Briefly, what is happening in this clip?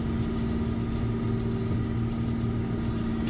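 Combine harvester running steadily while harvesting: a constant engine and machinery drone with a strong, unchanging low hum.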